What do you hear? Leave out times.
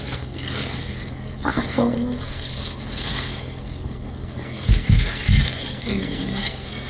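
Groceries being unpacked by hand: packaging rustling and items being set down on a counter.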